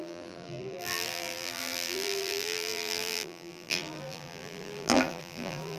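Ground onion, ginger, garlic and green-chilli paste going into hot oil in a kadhai: a loud sizzle starts about half a second in and cuts off after a couple of seconds. Then a spoon clinks against the pan a few times as the paste is stirred and fried.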